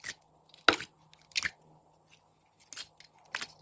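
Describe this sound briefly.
Glossy slime being pressed and peeled out of the cells of a plastic compartment tray.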